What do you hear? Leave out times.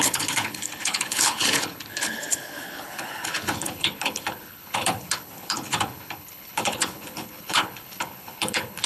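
Irregular clicks, snaps and rustling as wires with insulated spade connectors are handled and pushed onto the terminals of a furnace control board.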